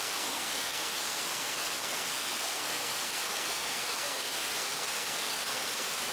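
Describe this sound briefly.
Shiraito Falls pouring onto rock: a steady, dense rush of falling water that does not change.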